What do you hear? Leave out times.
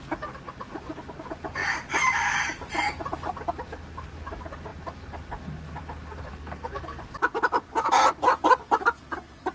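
Ko Shamo chickens crowing and clucking.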